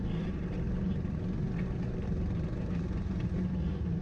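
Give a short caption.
Side-by-side UTV engine running at low speed as the vehicle crawls over rocks through a shallow creek.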